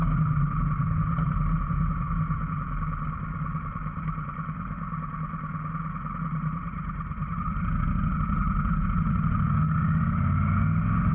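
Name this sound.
motorcycle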